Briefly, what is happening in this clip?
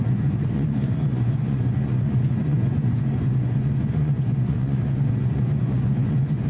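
Steady cabin noise inside an Airbus A350-900 climbing out after takeoff: its Rolls-Royce Trent XWB turbofans and the airflow past the fuselage. It is a constant low hum with an even hiss over it.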